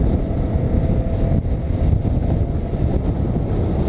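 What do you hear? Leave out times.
BMW R850R motorcycle riding at road speed: wind rushing over the camera's microphone over the steady running of its boxer-twin engine.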